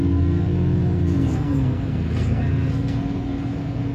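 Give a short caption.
Dennis E40D-chassised Alexander Enviro 400 double-decker bus heard from inside the passenger saloon: its diesel engine runs under way.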